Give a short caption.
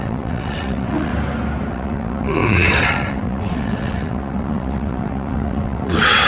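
A weightlifter's hard, forceful breaths during barbell bench-press reps.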